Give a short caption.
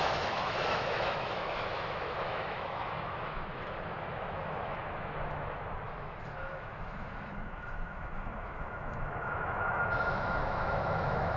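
Airbus A340-300 airliner's four CFM56 jet engines on landing approach.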